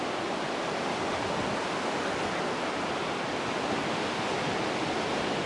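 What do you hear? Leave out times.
Ocean surf breaking and washing in over a rocky shore: a steady rushing wash that swells and eases slowly.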